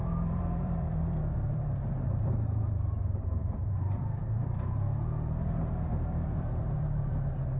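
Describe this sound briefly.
Side-by-side utility vehicle's engine running under load as it climbs a dirt trail, its pitch rising and falling with the throttle several times.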